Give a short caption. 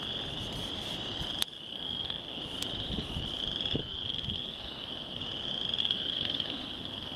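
Dense chorus of small frogs, many high-pitched trilling calls overlapping into one continuous shrill sound, over a low rumbling noise.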